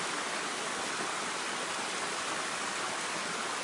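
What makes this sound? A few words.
waterfall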